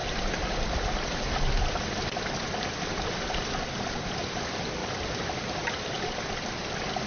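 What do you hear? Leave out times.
Steady rush of flowing water from the river and hot spring, with a few faint clicks.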